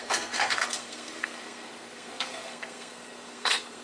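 Small objects being handled at a bathroom sink: a quick run of sharp clicks and taps in the first second, a few faint ticks after, and one louder click near the end, over a faint steady hum.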